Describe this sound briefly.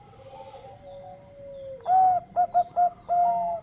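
Bangkok-type zebra dove (perkutut) cooing: three bouts of its rapid staccato trill of repeated notes.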